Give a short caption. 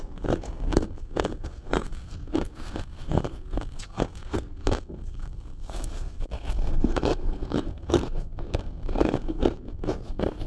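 Close-miked crunching of refrozen freezer frost being bitten and chewed, a dense stream of rapid crackles, mixed with a metal spoon scraping and scooping through the frost in a silicone bowl.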